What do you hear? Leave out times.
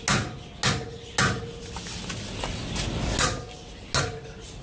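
Small sledgehammer striking steel over and over, each blow with a short metallic ring.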